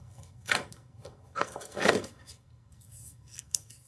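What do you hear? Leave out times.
Craft supplies being handled: rustling and a few sharp clicks and snaps.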